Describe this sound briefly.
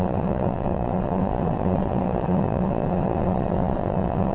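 Cabin drone of a Piper Cheyenne's twin turboprop engines and propellers heard inside the cockpit in flight.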